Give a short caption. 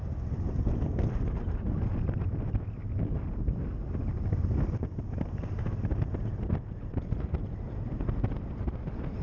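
Wind buffeting a helmet-mounted camera microphone on a moving motorcycle: a dense, crackling rush that covers the bike's own sound.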